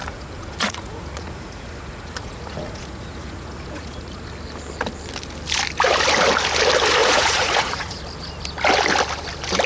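Shallow muddy water sloshing and splashing in three bursts over the second half, the longest first, as a person wades and works a plastic basket through it. A single sharp click about half a second in.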